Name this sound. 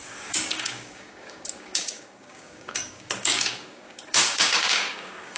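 marbles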